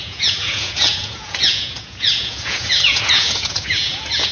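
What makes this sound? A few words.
animal calls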